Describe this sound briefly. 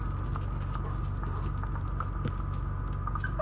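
Maltese puppies playing: claws clicking and pattering on a tile floor, with a few short high whimpers.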